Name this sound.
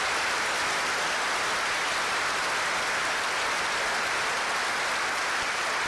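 applause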